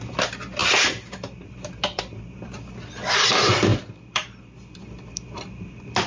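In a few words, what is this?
oscilloscope case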